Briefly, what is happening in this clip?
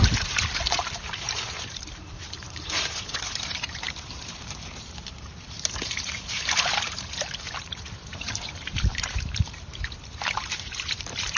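Fish wriggling in shallow muddy water, giving scattered short splashes and trickling, with a few low thumps.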